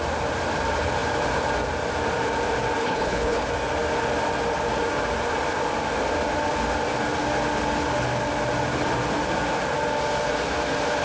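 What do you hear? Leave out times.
Small 5 kW water turbine and generator set running steadily: a loud, even machine hum with several steady whining tones over the rush and splash of water.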